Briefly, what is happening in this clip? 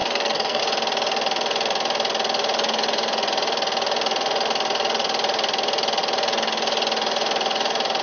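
Steady mechanical whir of an 8mm film projector running, with a constant level and several fixed tones over a hiss.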